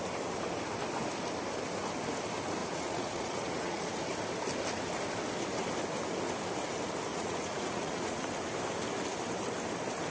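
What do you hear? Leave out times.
Fast shallow stream rushing and splashing over rocks in a small whitewater cascade: a steady, even rush of water.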